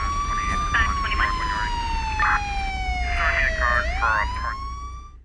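Emergency-vehicle siren wailing over a deep, steady low rumble. Its pitch climbs for under two seconds, falls slowly for about three, then climbs again near the end.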